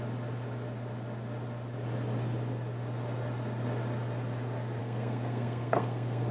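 Steady hum of kitchen ventilation under the soft sounds of a knife trimming silver skin from a beef tenderloin on a cutting board, with a single knock about five and a half seconds in.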